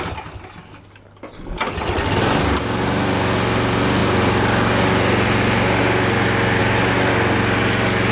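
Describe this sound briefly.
Hayter Harrier 41 lawn mower's petrol engine being pull-started.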